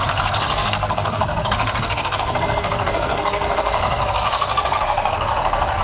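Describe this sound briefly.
Small engine of a working miniature cement concrete mixer running steadily with a fast, even buzz.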